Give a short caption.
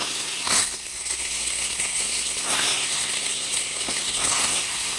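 Pullback toy train cars' spring motors whirring and ratcheting.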